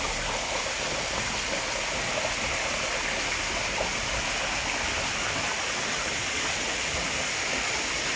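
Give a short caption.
Small waterfall spilling over rocks into a shallow pool, a steady rush of falling water.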